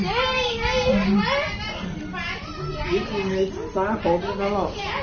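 Children's high-pitched voices talking and calling in a string of short phrases with brief gaps.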